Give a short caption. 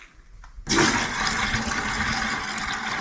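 Water pouring out of a whole-house sediment filter housing into a plastic bucket.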